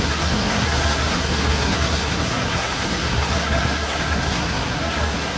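Construction machinery's diesel engine running steadily: a low, slightly pulsing hum under an even hiss of site noise.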